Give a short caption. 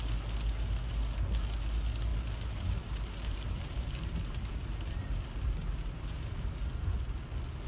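Car interior noise while driving in rain: a steady low rumble of engine and tyres on the wet road, with rain hitting the windshield.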